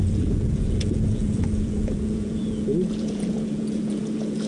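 Bass boat's electric trolling motor humming steadily, under a low rumble that eases off about halfway through.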